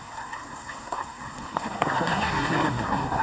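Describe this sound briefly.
A scuba diver breathing through a regulator underwater.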